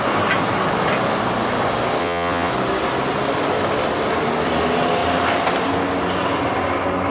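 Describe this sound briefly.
Vintage streetcar rolling slowly past on street track, with a steady low hum and a few sharp clicks from the wheels on the rails.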